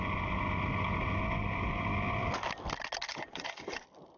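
Onboard sound of an RC plane's motor running at steady power with a slowly rising whine, then a crash about two and a half seconds in: a quick rattle of hits and crunches as the plane strikes the ground and tumbles, with the motor cutting out.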